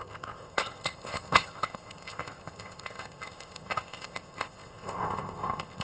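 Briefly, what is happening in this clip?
Metal lid lifter clinking against the briquette-covered lid of a cast iron Dutch oven as it is hooked and lifted: a string of sharp metallic clinks.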